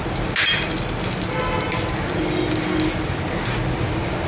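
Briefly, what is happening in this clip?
Cumin and mustard seeds sizzling in hot oil.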